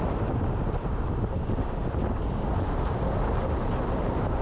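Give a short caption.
Mazda BT-50 four-wheel-drive ute driving on a dirt track: steady road and engine noise with wind buffeting the microphone.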